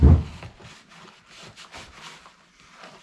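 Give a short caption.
Heavy sail cloth rustling and being handled.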